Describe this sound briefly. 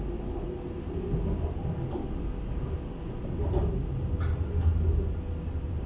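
Metro train heard from inside the car as it runs.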